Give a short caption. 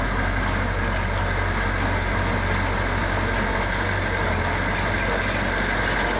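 Diesel engine of heavy earthmoving machinery running steadily at an even pitch.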